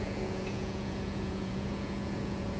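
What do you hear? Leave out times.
Diesel locomotive engine idling steadily, a constant low hum with a rumble underneath.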